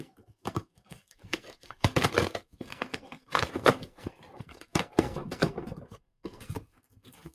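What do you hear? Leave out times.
Cardboard shipping box being opened by hand: packing tape peeled and torn off in a series of rips, with the cardboard flaps and paper inside rustling and crinkling.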